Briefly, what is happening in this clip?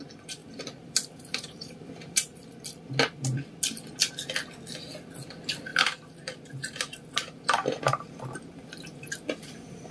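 Close-up eating sounds: chewing battered fried snacks (gorengan), with many short wet mouth clicks and smacks.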